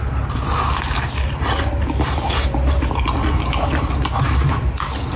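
A man chewing a mouthful of meat pie close to the microphone: irregular crunching and chewing of pastry and filling, with a couple of sharper clicks near the end.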